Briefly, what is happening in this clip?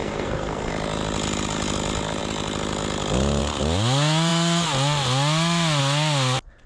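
Two-stroke chainsaw running in an oak, cutting wood: its engine revs up and falls back several times, with steadier stretches at high revs under load between.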